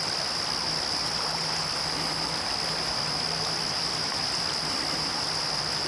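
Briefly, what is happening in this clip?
River water running over rocks in a shallow riffle, a steady, even rush, with a constant high-pitched tone above it.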